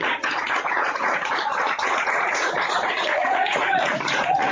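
A crowd of people applauding, with many hands clapping at once and a few voices calling out through it.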